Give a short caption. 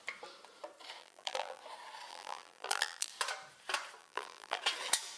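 Kitchen knife cutting pastry around a foil pie cup.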